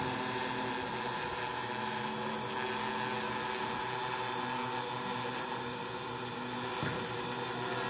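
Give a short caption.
DJI WK-M octocopter's eight AXI electric motors and APC 12x3.8 propellers buzzing steadily as it flies.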